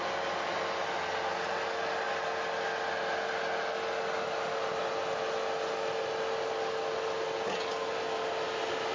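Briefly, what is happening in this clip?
Bobcat skid-steer loader running a snowblower attachment while it throws snow: a loud, steady engine-and-blower noise with a constant hum.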